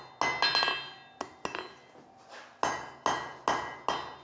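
Blacksmith's hand hammer striking a red-hot iron ball on the anvil, sharp ringing blows as the forged ball is finished to shape. A few blows come in the first second and a half, then after a short pause five evenly spaced blows, about two a second.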